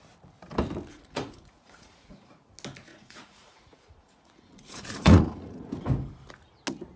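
A series of door knocks and thuds on a Volkswagen van, about six, the loudest a deep thud about five and a half seconds in.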